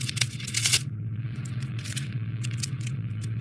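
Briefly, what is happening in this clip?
Clear plastic parts bag from a model kit crinkling as it is handled.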